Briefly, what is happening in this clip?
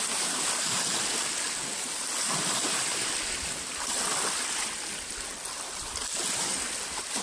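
Small lake waves lapping and breaking over a rocky shoreline.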